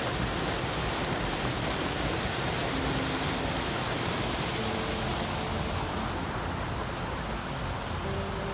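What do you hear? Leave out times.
Snowmelt creek rushing over small rock-ledge waterfalls in spring flood.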